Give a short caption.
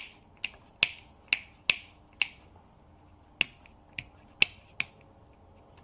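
Small round 12-volt rocker switches of a two-way (US three-way) lighting circuit being flipped on and off repeatedly, testing the circuit.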